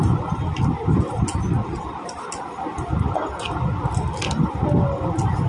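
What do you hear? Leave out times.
Vegetables being cut against a bonti, the fixed upright blade of a Bengali floor cutter: an irregular run of soft cutting strokes and small clicks over a steady background hum.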